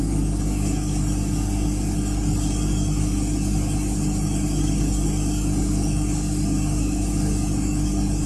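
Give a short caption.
Arctic L800TA front-loading washing machine running mid-wash with water and suds in the drum.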